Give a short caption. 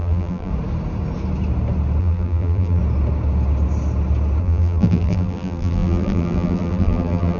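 Loaded truck's engine running steadily at low speed, heard from inside the cab.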